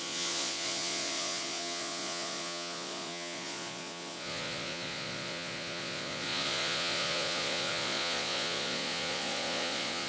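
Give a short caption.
Water-cooled stone block cutter sawing through a large stone block: a steady, loud grinding hiss of the blade and water spray.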